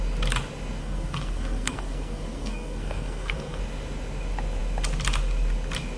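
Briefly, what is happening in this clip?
Irregular clicks of a computer keyboard and mouse, about a dozen of them scattered through the stretch, over a steady low hum.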